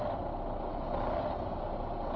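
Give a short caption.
Detroit Diesel DD13 12.8-litre inline-six diesel idling steadily.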